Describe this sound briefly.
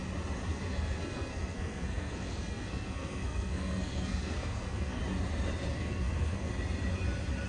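Intermodal freight train of container and trailer cars rolling steadily past on the rails, a continuous low rumble of wheels on track.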